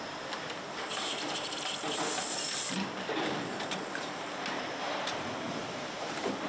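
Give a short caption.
Engine assembly station lowering a cylinder head onto a BMW engine block.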